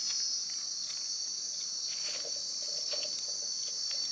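Steady high-pitched chirring drone of forest insects, with a few faint small clicks and scrapes of a knife trimming a mushroom stem.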